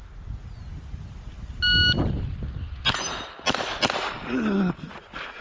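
A shot timer beeps once, about one and a half seconds in. About a second later a Glock 44 .22 LR pistol fires three quick shots, then a pause, then a fast string of about four more near the end.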